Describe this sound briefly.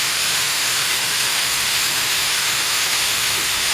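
Steady rush of a tall, thin waterfall pouring onto rock, an even hiss of falling water.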